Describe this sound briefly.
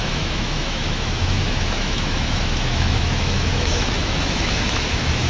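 Steady light rain falling on a wet city street.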